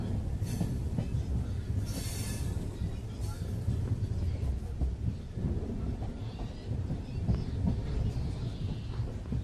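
Malwa Express passenger train running into the station, heard from inside a coach at an open window: a steady low rumble of wheels on the rails, with clicks over the rail joints. There are short hissing bursts about a second in, at about two seconds and at three and a half seconds.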